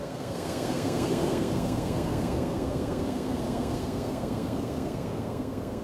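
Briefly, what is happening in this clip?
Ocean waves breaking on a beach, two in turn.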